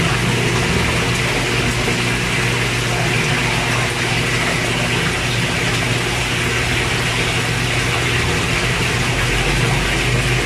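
Steady rush of water pouring into a fish pond, with a low steady hum underneath.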